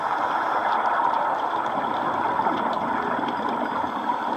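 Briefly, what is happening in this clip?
Underwater water noise: a steady crackling, rushing wash.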